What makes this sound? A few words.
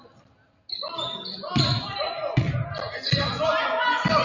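basketball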